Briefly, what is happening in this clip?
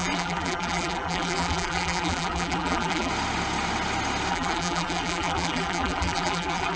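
International DT466 7.6-litre inline-six turbo diesel idling steadily.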